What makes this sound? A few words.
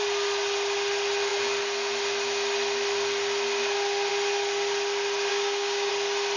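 router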